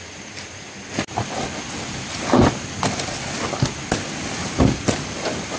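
Chopped banana stem and greens tipped from a plastic basin onto a heap: scattered soft thumps and a sharp click, starting about a second in, the loudest thump near the middle.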